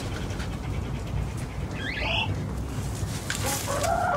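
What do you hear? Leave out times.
Chickens clucking faintly.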